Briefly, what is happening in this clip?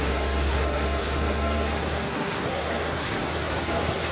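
Heavy rain pouring down in a steady hiss.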